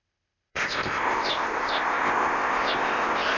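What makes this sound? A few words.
outdoor ambience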